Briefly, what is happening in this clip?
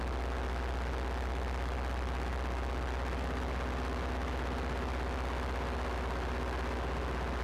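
Paramotor engine and propeller running steadily in flight, a constant loud drone.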